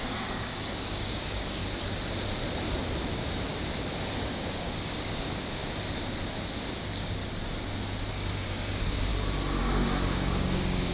永福齒草橋, Changbin Township - waves and rain
sound of the waves, The sound of rain, Traffic Sound